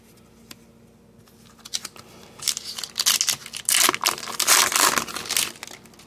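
Foil pack of Upper Deck Series 2 hockey cards being torn open by hand, the wrapper crinkling and tearing. The sound starts about two seconds in and is loudest near the middle.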